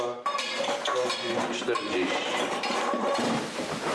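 Empty metal food cans clinking and knocking together in a series of short clinks as they are set out on a tabletop, ready to be filled.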